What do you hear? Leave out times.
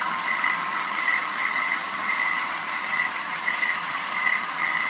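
HO scale model freight train rolling along the track.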